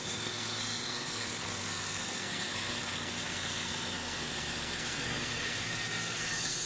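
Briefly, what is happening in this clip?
Table saw running and ripping a hardwood board: a steady motor hum under a loud, high-pitched hiss of the blade cutting.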